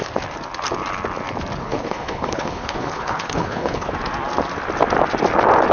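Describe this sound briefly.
Irregular taps and rustling of footsteps and handheld camera handling.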